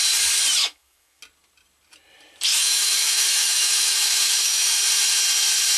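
Power drill with a small bit drilling pilot holes through stacked copper discs held in a vise: a steady high whine. It winds down and stops about half a second in, is off for about two seconds with a few small knocks, then spins back up and runs on.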